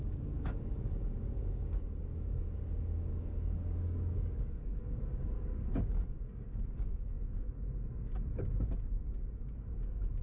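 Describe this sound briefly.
A car driving on city streets: steady low road and engine rumble.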